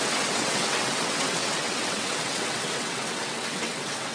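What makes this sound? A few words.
rain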